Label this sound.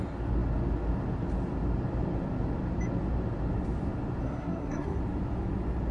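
car interior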